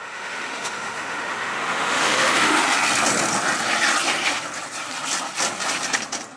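Engineless downhill gravity kart rolling past on asphalt: a rushing rumble from its wheels that builds to a peak about two and a half seconds in, then fades away, with clattering from the chassis as it goes by.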